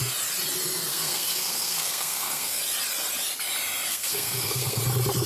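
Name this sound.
aerosol spray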